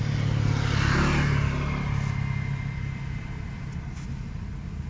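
Air hissing out of a motorcycle tyre valve through a pressure gauge's release button as the tyre pressure is lowered: a hiss about a second in that settles into a thin whistle and fades. A steady engine hum runs underneath.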